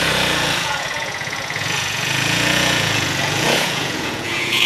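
A small engine running close by in street traffic, its pulsing low note swelling and easing off, with a short shrill sound near the end.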